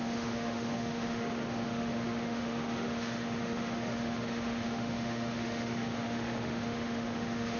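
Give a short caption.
Fire engine running steadily: a constant engine hum over a loud, even rush of noise.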